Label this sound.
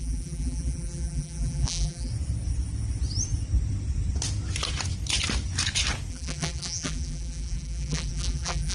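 fish handling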